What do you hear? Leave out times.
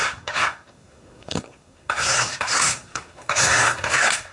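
Battery-powered Action Man toy jeep giving out a string of short rasping bursts with brief gaps between them, some with a fast ticking grain.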